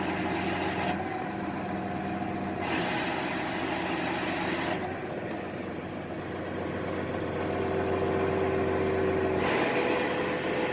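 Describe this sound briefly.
2018 Versatile 265 tractor's diesel engine running steadily, with its hydraulic system pushing oil through an SCV remote valve that has been hosed to itself to flush it, because the valve is not seating and is bypassing oil.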